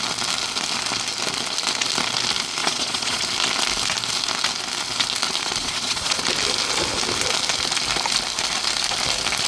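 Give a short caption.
Chicken skewers (yakitori) sizzling as they cook: a steady hiss with scattered small crackles and pops.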